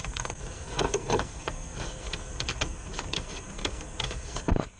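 Small clicks, taps and rustles of a boost gauge and its vacuum hose being handled and fitted against a car's plastic dashboard trim, with one louder knock near the end.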